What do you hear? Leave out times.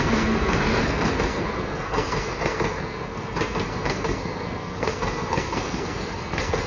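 Electric-hauled passenger train passing close at speed.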